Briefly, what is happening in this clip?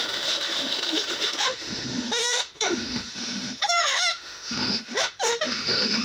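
Air squealing and hissing out of the stretched neck of an inflated latex balloon as it is let down, in repeated honking squeals whose pitch wobbles and slides downward.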